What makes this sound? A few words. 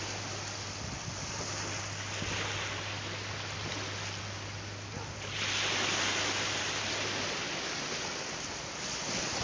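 waves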